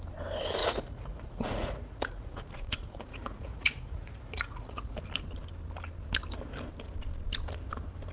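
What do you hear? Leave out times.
Close-miked eating: chewing and biting with many short, sharp mouth clicks, over a steady low hum.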